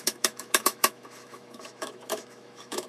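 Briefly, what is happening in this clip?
Small metal parts being handled and fitted into a steel PC case's motherboard tray: scattered clicks and clinks with some rubbing and scraping.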